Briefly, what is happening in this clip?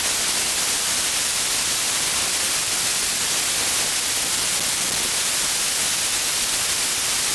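Steady loud static hiss from the audio channel of an analog FPV video receiver recording, with no sound from the drone itself.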